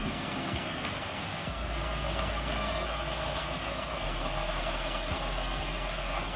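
A motor or engine running steadily with a low hum. A faint high tick repeats about every second and a quarter.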